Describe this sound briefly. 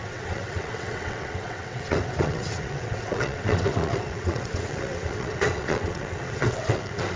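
Kotoden electric train running slowly, heard from inside the cab: wheels clicking over rail joints.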